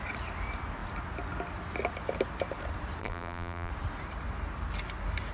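Chocolate Labrador puppy chewing and pawing an empty tin can: scattered metallic clicks and scrapes of teeth and claws on the tin, with a brief cluster of tinny rings about one and a half to two and a half seconds in, over a low steady rumble.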